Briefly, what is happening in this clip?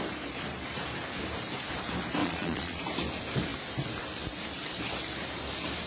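A hailstorm pelting down steadily, a dense downpour of rain and hail with many scattered, sharper strikes of stones hitting the ground and surfaces.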